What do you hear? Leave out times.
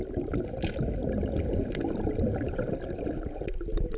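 Muffled underwater water noise heard through a submerged camera's waterproof housing: continuous low sloshing and gurgling, with many scattered sharp clicks.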